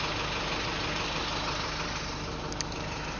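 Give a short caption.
Bus engine running with a steady low drone.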